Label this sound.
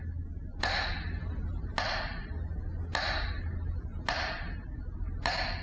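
metronome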